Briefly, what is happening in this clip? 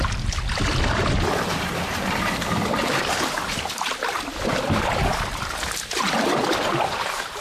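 Canoe paddles stroking through the water, a run of irregular swishes and splashes with a few louder strokes.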